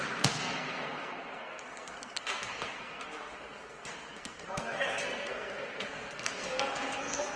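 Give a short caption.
Indoor futsal play: the ball is kicked and bounces on the hard court.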